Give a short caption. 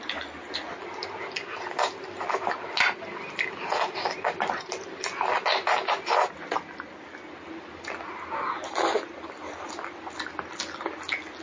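Close-miked eating sounds: wet chewing, lip smacks and squishes from eating curry and rice by hand.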